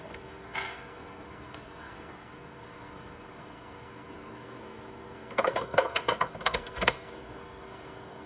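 Rechargeable batteries being pushed into the plastic slots of a battery charger: a click about half a second in, then a quick run of clicks and rattles about five and a half seconds in. A faint steady hum runs under it.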